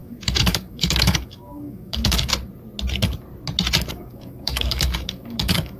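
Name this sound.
computer keyboard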